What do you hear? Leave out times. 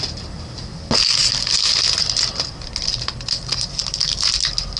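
Foil wrapper of a Topps UFC trading card pack crinkling and being torn open in irregular bursts of crackling rustle.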